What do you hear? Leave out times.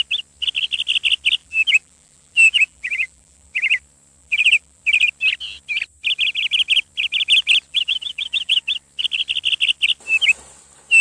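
A songbird chirping and trilling over and over, in short high calls and rapid trills with brief pauses between them.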